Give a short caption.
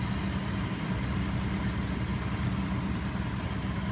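Homemade magnet-crankshaft machine running steadily under a 12-volt DC electric starter motor, its flywheel and crankshafts spinning with an even mechanical hum.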